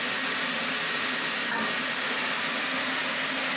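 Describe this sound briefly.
Steady loud hiss from an Aquamaster RI-5400 rotary indexing parts washer running its cleaning cycle on aluminium brake master cylinders.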